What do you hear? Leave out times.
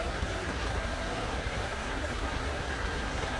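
Stream water running steadily, an even, unbroken rush of flowing water.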